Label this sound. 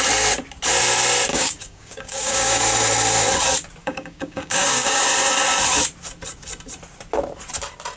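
cordless drill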